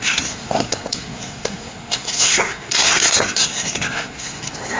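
A picture book's paper page being turned by hand: faint rustles and small taps, with a short swish about two and a half seconds in as the page goes over.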